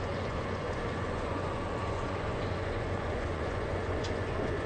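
Heavy-duty tow truck's diesel engine running steadily, a low drone, with a faint click about four seconds in.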